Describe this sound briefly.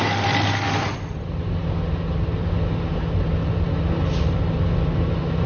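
A 2S1 Gvozdika tracked self-propelled howitzer driving: its diesel engine runs hard, the pitch stepping up and down, over a loud noise of the running gear, with a high squeal sweeping up and down in places.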